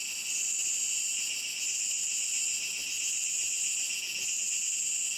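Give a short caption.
Forest insect chorus.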